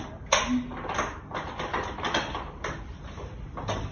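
Light clicks and knocks of a glass balcony door's handle and lock being worked, with a sharper knock about half a second in.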